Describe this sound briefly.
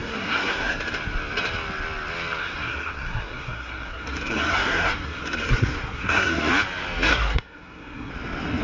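Yamaha YZ250's single-cylinder two-stroke engine being ridden hard.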